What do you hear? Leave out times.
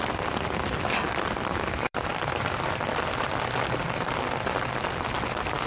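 Steady heavy rain falling on wet paving and into open tubs of water, with many separate drop hits.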